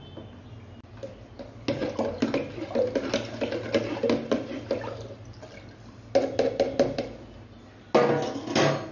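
Steel spoon stirring syrup and water in a plastic jug: rapid clinking and scraping against the jug's sides with sloshing liquid, in several bouts, the loudest about eight seconds in.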